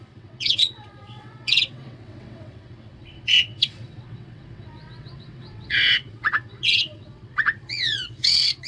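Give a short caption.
Javan pied starling (jalak suren) chattering.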